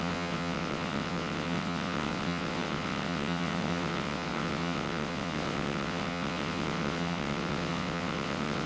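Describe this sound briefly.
Steady mechanical drone with a constant low hum, unchanging throughout, from engines or machinery running at the quayside.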